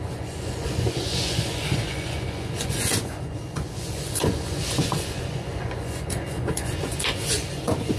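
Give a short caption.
Kitchen knife cutting squash on a wooden cutting board: irregular sharp knocks of the blade hitting the board, with some scraping between them.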